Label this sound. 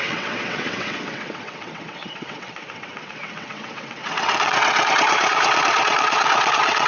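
walking tractor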